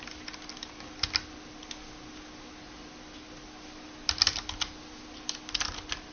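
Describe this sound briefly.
Typing on a computer keyboard: short bursts of keystrokes with pauses between them, over a steady low hum.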